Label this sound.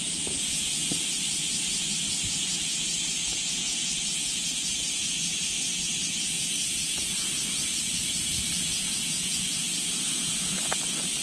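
kitten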